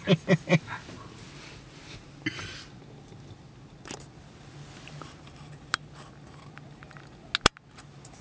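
A person laughing in quick, rhythmic bursts for about a second, then the steady low hum of a car cabin with a few faint ticks and one sharp click about seven and a half seconds in.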